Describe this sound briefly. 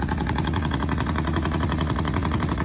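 Nitromethane-burning Harley-Davidson V-twin drag bike engine idling loudly and steadily, with rapid, dense firing pulses.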